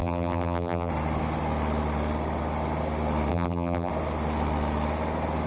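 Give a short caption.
Farm tractor's engine running steadily under heavy load while the weight of the loaded trailer lifts the tractor's front wheels off the ground.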